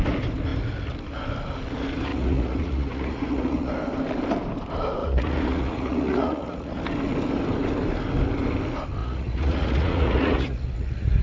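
Mountain bike riding fast down a dirt jump trail: wind buffeting the microphone over the rumble of knobbly tyres rolling on packed dirt and gravel, with the bike rattling. The noise dips briefly a few times.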